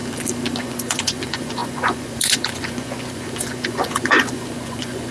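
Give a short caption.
Foil wrapper of a Panini Absolute Football card pack crinkling and tearing as it is peeled open by hand, in scattered sharp crackles.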